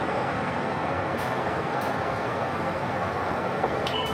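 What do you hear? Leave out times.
Steady engine and air-conditioning noise inside a city bus cabin as the bus stands at a stop with its doors open.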